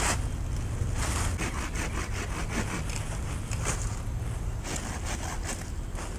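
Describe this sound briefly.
Dry branches and dead leaves rustling and crackling as they are handled in a pile of cut brush.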